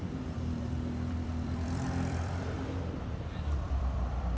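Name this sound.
car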